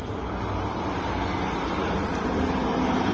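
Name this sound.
traffic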